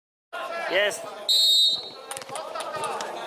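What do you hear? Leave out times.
After a brief silence, the sound of an indoor five-a-side football game cuts in: players shouting.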